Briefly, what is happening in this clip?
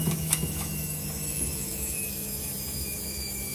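A washing machine winding down from a spin: its motor whine falls steadily in pitch and fades away. Scattered clicks and knocks of plastic pipe and fittings being handled.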